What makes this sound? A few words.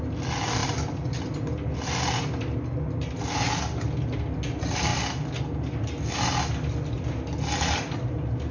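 chain hoist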